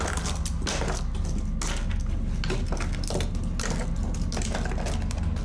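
Hurried handling of jewellery and belongings being grabbed and stuffed into a bag: a string of sharp clicks and rustles about once a second, the loudest about a second in, over a steady low drone.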